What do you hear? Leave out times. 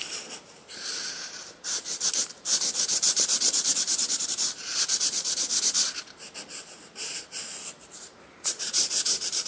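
Felt-tip marker nib rubbing on paper in rapid back-and-forth colouring strokes.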